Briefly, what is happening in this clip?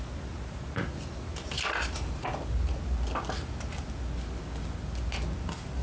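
Hands working with paper cutouts and a glue stick.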